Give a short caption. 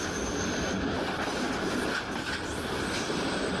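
Passenger train running along the line, heard from a coach window: a steady rumble with wheels clacking over rail joints, and a few brief high-pitched wheel squeals.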